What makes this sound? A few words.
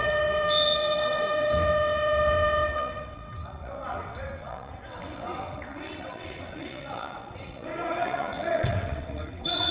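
buzzer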